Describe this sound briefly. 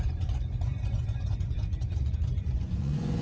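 Engine of a lifted Ford F-series monster-truck pickup running at low speed with a lumpy, pulsing exhaust note.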